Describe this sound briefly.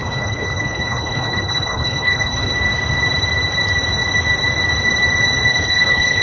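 A sustained high-pitched tone, steady in pitch, slowly swelling louder over a low rumble.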